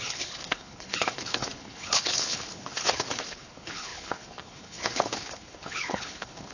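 Dynamic climbing rope swishing and rustling against clothing as loops are pulled out and whipped over the head and onto the shoulders to build alpine coils. The strokes come about once a second, unevenly.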